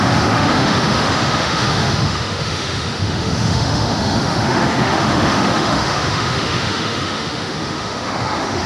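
Ocean surf breaking close in and washing up a sandy beach: a steady rushing wash that swells and eases over a few seconds.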